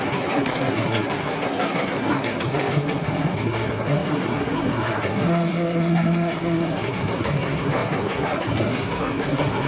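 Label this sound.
roller coaster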